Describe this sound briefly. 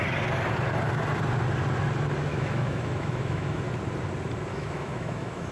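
Engine rumble of a passing motor vehicle, slowly fading away.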